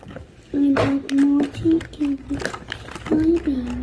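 A girl's voice humming or singing a few short, level notes without words, starting about three-quarters of a second in, with a few light clicks and crinkles from handling the candy-kit packaging.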